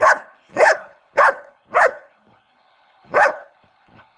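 A dog barking in short, sharp barks, each falling in pitch: four in quick succession about half a second apart, then a fifth after a pause of over a second. These are demand barks for treats.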